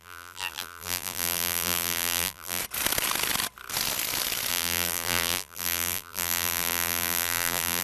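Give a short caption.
A turning tool rough-cutting a large, irregular log of green wood spinning on a lathe.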